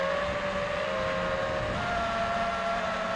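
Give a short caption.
Armattan Marmotte FPV quadcopter's Xing 2450kv brushless motors and propellers on 4S, heard from on board: a whine that swings up and down in pitch with the throttle, over wind rush on the microphone.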